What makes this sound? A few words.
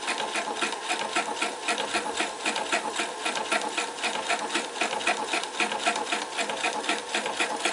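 sewing machine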